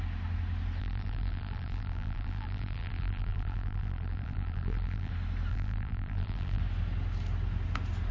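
A tractor engine running steadily in the background: a low, even drone that holds without change. A few faint clicks come near the end.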